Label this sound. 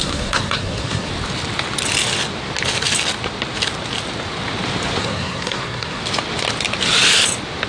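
rain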